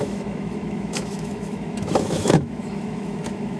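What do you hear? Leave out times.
A low steady hum.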